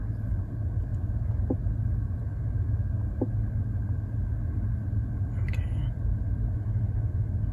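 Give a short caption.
Steady low rumble inside a parked electric car's cabin.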